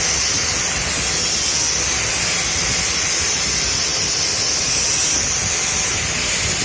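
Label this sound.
angle grinder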